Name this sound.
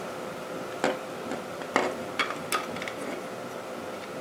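soldering iron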